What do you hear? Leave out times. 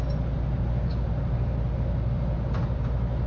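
Amphibious excavator's diesel engine running steadily.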